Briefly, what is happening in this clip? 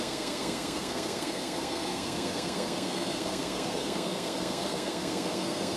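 Steady cabin noise inside a Boeing 757-200 taxiing: the jet engines at low taxi thrust and the air-conditioning running as an even hum and rush, with no rise or fall.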